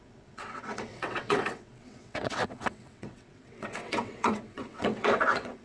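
Small plastic and metal parts being handled inside an open projector chassis as a connector is worked onto its pins: irregular clicks, taps and scrapes, starting about half a second in.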